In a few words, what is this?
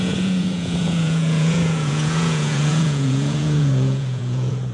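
SUV engine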